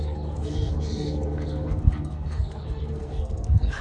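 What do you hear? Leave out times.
Miniature schnauzers panting and moving about, with spells of quick short breaths, over a steady low hum.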